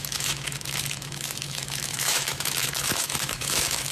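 Irregular crinkling and rustling, like something crisp being handled, with a louder crackle about two seconds in, over a steady low hum.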